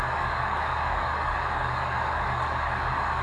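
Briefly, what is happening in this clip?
Steady flight-deck noise of a Boeing 737-800 in flight: an even hiss of air rushing past the cockpit with a steady low hum beneath it.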